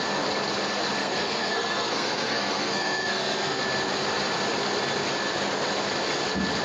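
Dry-cleaning machine running, with a steady rushing hiss like liquid splashing in the turning drum and a faint constant high whine. A single short low thump comes near the end.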